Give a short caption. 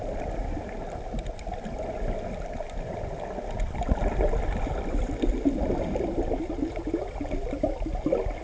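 Underwater water noise picked up by a submerged camera.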